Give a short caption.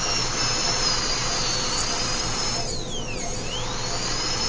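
High-speed dental handpiece with a number 2 round bur whining and hissing as it drills decay out of the occlusal pit of a dog's upper first molar.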